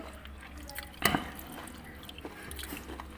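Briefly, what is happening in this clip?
Close-miked chewing of satay meat.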